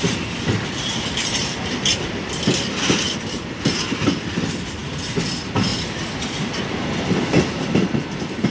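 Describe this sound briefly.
Empty rail-transport freight wagons rolling past close by, their wheels clacking over rail joints in an uneven rhythm over a steady rumble.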